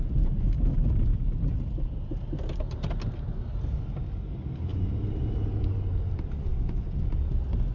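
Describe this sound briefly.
Ford F-350's 6.7-litre Power Stroke V8 turbodiesel truck running with a steady low rumble.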